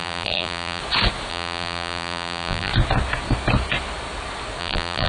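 Computer keyboard keystrokes as numbers are typed in: two single key presses, then a quick run of taps about two and a half seconds in and a few more near the end.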